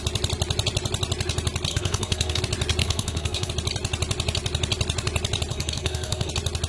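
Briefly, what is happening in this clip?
Massey Ferguson tractor's diesel engine running steadily as it hauls a heavily loaded trolley, an even firing beat that holds the same pace and level throughout.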